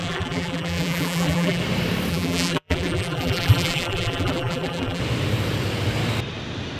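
Road traffic: cars and motorcycles passing with a steady engine hum, broken by a brief dropout about three seconds in and turning quieter and duller near the end.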